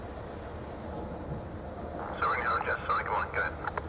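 Steady outdoor rumble that starts suddenly; from about halfway in, indistinct voices of people talking are heard over it.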